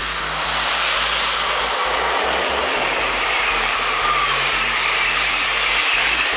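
Electric passenger train running past, with a steady rushing noise of wheels on the rails.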